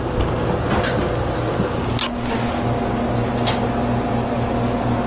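A cat playing with a feather toy on a rug and wooden floor: scattered light clicks and rustles, the loudest a single sharp click about two seconds in, over a steady low hum.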